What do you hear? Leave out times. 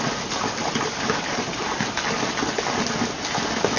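Water trickling steadily, with small handling and footstep sounds.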